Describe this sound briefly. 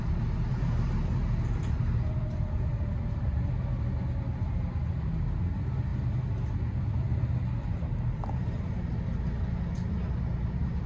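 London bus running along the road: a steady low drone of engine and road noise.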